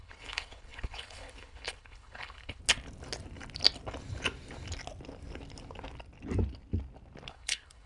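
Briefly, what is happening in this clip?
Close-miked chewing of a mouthful of giant steamed dumpling, meat filling and dumpling skin, with many sharp wet mouth clicks.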